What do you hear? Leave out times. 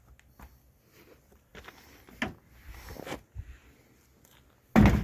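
Stihl MS 250 two-stroke chainsaw being pull-started on full choke: about a dozen quick yanks of the recoil starter cord, each a short rasping whirr as the engine turns over.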